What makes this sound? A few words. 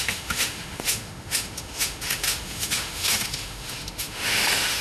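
pruning shears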